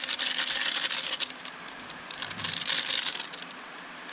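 Plastic spice packet crinkling and rustling as masala powder is shaken out of it onto raw chicken in an aluminium pot. The crackly rustle comes in spells, easing off briefly twice.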